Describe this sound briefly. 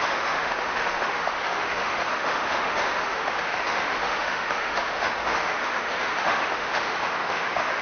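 Audience applauding, breaking out all at once and holding at a steady level.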